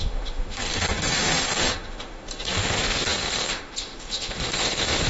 Sound effects > Objects / House appliances
Opening Window
Opening a window in house
Hand, Moving, Window